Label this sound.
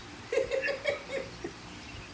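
laughter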